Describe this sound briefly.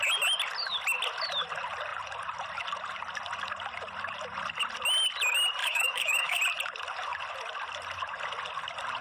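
Steady trickling water.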